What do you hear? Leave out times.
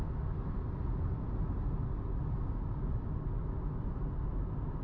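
In-cabin road noise of a Subaru Forester e-BOXER hybrid at motorway speed: steady tyre rumble and wind noise with its 2.0-litre boxer engine running underneath.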